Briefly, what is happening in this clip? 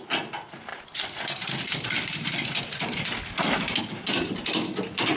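Orange ratchet tie-down straps being handled and tightened around a truck's wheels on a metal car trailer.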